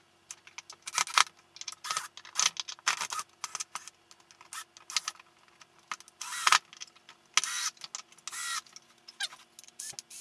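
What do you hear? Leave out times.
DeWalt 20V cordless drill-driver running in short bursts as it drives screws into wooden boards, among clatter and knocks of boards and screws being handled.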